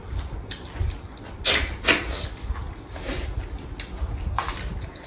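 Close-up eating sounds: chewing with a handful of short wet sucking slurps, two close together about two seconds in and more near three and four and a half seconds, over a low steady rumble.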